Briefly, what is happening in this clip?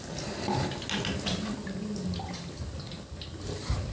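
Bread pakoras (batter-coated bread slices) sizzling as they deep-fry in hot oil in a steel kadhai.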